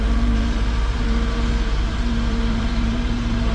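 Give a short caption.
Diesel engine of compact earthmoving equipment running steadily under work.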